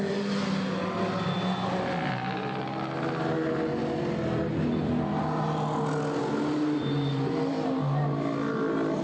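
Motorcycles and a car passing close by in a steady stream. Several engine notes overlap, each rising and falling in pitch as it goes by.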